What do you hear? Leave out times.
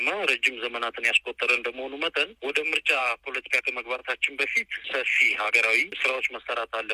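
Only speech: a narrator talking without pause.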